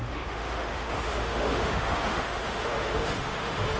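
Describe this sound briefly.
Wind buffeting the microphone over the rush of water along the hull of a historical 18-foot skiff sailing hard in a blustery breeze, with spray hissing across the deck.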